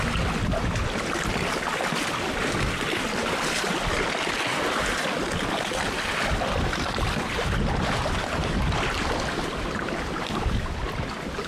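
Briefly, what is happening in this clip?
Wind gusting on the microphone while choppy waves slap and splash against the hull of an Old Town fishing kayak.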